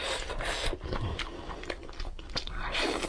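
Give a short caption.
A person eating braised pork ribs: meat torn from the bone, bitten and chewed, a dense, continuous run of small crunches and clicks.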